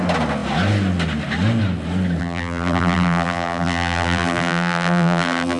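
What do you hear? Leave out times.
Škoda Fabia turbodiesel rally car's engine driven hard on the stage, its pitch climbing and falling over and over with gear changes and lifts as the car accelerates, brakes and passes by.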